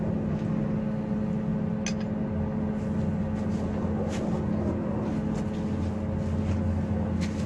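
Steady mechanical hum of a running machine, holding a few constant pitches, with a few faint ticks about one and a half, four and seven and a half seconds in.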